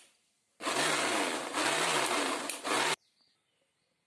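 Kitchen mixer grinder whipping eggs, lemon juice and oil into mayonnaise. It starts about a second in and runs in three short pulses with a rising-and-falling motor hum, then cuts off suddenly a little after three seconds in.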